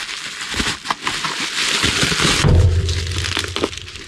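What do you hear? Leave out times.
Plastic bubble wrap crinkling and rustling in bursts as a bubble-wrap bag is cut open with scissors and pulled off the boxed item.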